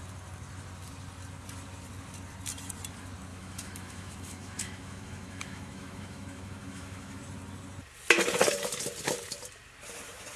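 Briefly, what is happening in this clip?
Sharp clinks and clatters of dried salt fish pieces and a knife against a steel bowl, loudest at a few separate knocks.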